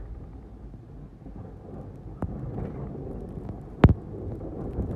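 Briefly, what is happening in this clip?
Truck-mounted V-plow pushing snow.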